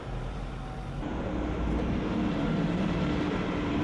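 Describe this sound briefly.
Double-decker city bus engine running as the bus pulls away along the street, with traffic noise.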